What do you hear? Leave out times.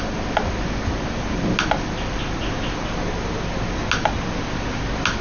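Computer mouse clicking: about eight sharp, scattered clicks, some in quick pairs, over a steady faint microphone hiss.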